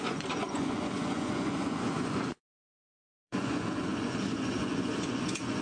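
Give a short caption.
Excavator-mounted hydraulic rotary drum cutter grinding into rock: a loud, steady grinding with a dense clatter of small impacts.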